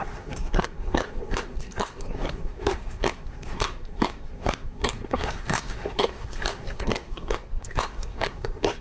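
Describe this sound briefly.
Biting and chewing a frozen log of shaved ice coated in passion fruit pulp, close up: a dense run of crisp, irregular crunches and crackles as the ice breaks between the teeth. A faint steady hum sits underneath.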